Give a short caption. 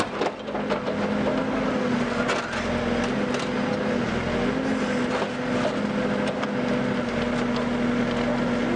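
Hidromek backhoe loader's diesel engine running steadily while its bucket digs and scrapes through soil and broken asphalt, with scattered crunches and knocks.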